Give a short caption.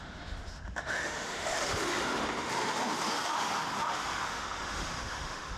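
Traxxas UDR 6S brushless electric RC truck driving on asphalt: its motor and tyres on the pavement, getting louder and quieter as it speeds up and slows while driving about.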